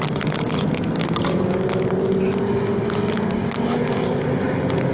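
Superbike engine running at low, fairly steady revs while the bike is ridden slowly, with scattered light crackles.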